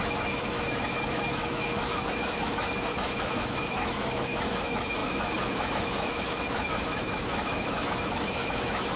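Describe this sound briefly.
Belt-driven threshing machine running, powered by a vintage John Deere tractor through a long flat belt: a steady mechanical clatter and rumble with a high, steady whine.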